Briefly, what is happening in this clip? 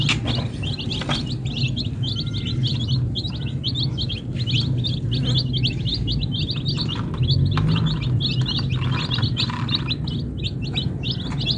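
A flock of baby chicks peeping continuously, many rapid high-pitched cheeps overlapping.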